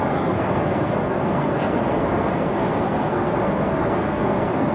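Steady cabin noise inside a Boeing 777-300 at cruising altitude: an even, unchanging drone of engines and rushing air.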